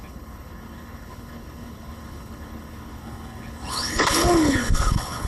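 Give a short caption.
Electric motor and propeller of an E-flite Sukhoi RC 3D plane humming faintly on approach.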